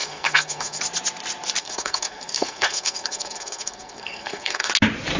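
Thin black plastic bin bag crinkling and rustling as it is handled, a quiet run of small irregular crackles that dies away about five seconds in.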